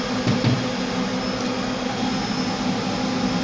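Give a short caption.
Steady low hum and hiss of cooling fans in a projection booth.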